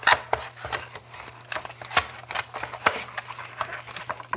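Cardboard box packaging being handled: the flaps of a small inner box are pried open and plastic-wrapped contents lifted out, giving irregular taps, knocks and rustles.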